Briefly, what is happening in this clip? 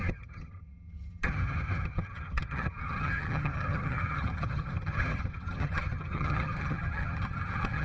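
Radio-controlled rock-crawler truck's motor and gears whining as it drives over leaves, sticks and rocks, with scraping and knocks from the chassis and tyres.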